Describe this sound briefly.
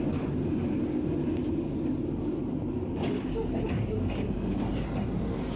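Narrow-gauge park railway carriage running along the track, heard from inside the open-sided car: a steady rumble of wheels on rails with a few uneven clicks as the wheels pass over rail joints.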